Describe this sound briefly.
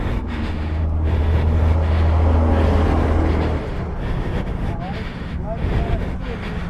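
Motorcycle ride on the move.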